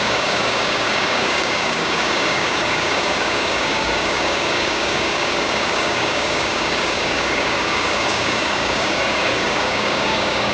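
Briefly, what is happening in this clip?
Steady mechanical hum and hiss of machine-shop machinery running, with several faint steady tones in it and no distinct knocks or cuts.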